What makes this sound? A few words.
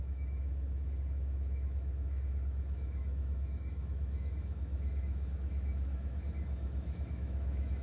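freight train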